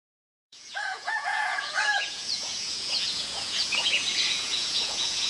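Silence for about a second, then a rooster crowing over many small birds chirping.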